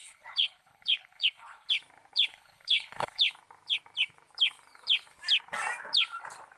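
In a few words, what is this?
bulbul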